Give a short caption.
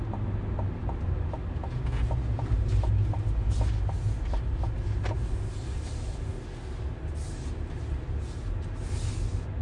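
In-cabin road and engine noise of a 2022 GMC Sierra AT4-X pickup with its 6.2-litre V8: a steady low rumble that eases as the truck slows from highway speed to town speed.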